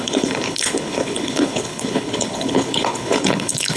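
Close-miked biting and chewing of a wet lump of grey clay: irregular crunches and wet clicks, several a second, the loudest about a second in and near the end.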